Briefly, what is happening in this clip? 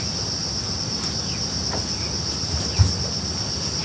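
Steady high-pitched insect chirring.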